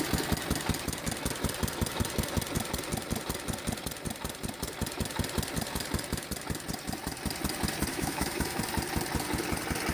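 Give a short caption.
Bernard P2 single-cylinder engine of a Grillet-type vineyard tractor running steadily.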